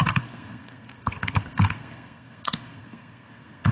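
Keys on a computer keyboard being typed in short scattered runs of a few keystrokes, with gaps of quiet between, the loudest keystroke near the end.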